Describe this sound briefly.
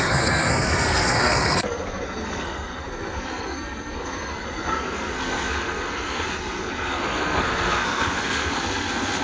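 Steady, loud roar of a heavy hailstorm, hail and rain pouring down.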